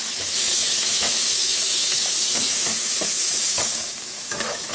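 Diced onion sizzling in melted butter in a nonstick frying pan while being sautéed, with a spatula stirring and scraping the pan in short clicks and scrapes. The sizzle eases briefly near the end.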